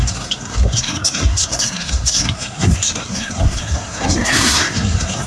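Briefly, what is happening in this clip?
Road-surfacing work noise.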